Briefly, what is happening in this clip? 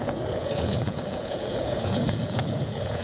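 Battery-powered Plarail toy train running along plastic track, heard from a camera riding on the train: a steady motor hum with the wheels rattling on the track and irregular clicks and knocks.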